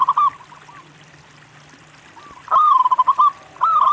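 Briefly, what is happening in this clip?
Zebra dove (local perkutut) singing: repeated phrases of short cooing notes, some running on into long fast rolling series.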